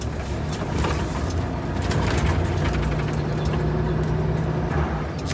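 Volvo FH timber truck's diesel engine running steadily as the truck drives along, a low even hum with a few faint rattles.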